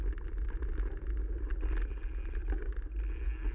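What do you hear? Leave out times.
Mountain bike being ridden fast along a gravel trail: wind buffets the microphone in a constant low rumble, with tyres running on loose gravel and the bike knocking and rattling over bumps throughout.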